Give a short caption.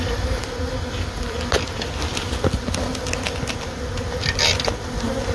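A newly settled swarm of honeybees hanging in a cluster on a branch, buzzing in a steady hum. Scattered faint ticks run through it.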